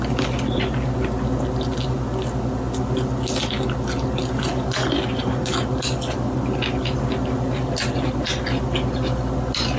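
A person biting into and chewing a rice paper roll filled with grilled steak and vegetables: faint, scattered mouth clicks at irregular intervals.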